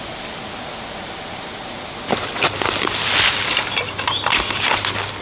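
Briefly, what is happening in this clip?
Steady high insect buzz.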